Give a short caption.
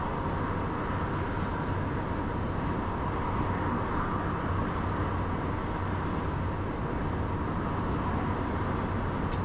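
Lorry driving at motorway speed: a steady drone of engine, tyres and wind with a constant low hum, unchanging throughout.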